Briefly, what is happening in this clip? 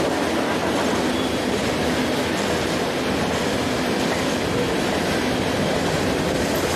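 BNSF coal train passing at speed.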